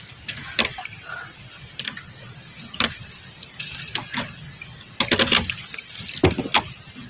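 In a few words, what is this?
fishing line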